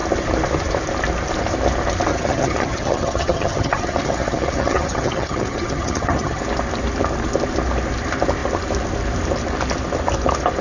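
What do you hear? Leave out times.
Beef seaweed soup at a rolling boil in a stainless steel pot: steady, faint bubbling with scattered small pops.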